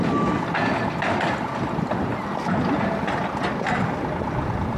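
Narrow-gauge electric tramcar rolling slowly past, its low rumble fading away at the start, followed by irregular clicks and knocks of the wheels over rail joints and pointwork.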